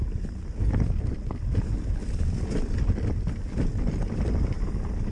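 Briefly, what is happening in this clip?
Mountain bike descending rough forest singletrack: continuous clatter and rattle of the bike and its tyres over rocks, roots and leaves, with wind buffeting the microphone.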